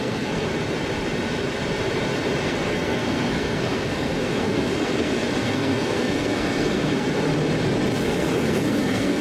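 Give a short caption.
Strukton 1824 electric locomotive and its train of passenger coaches passing through the station.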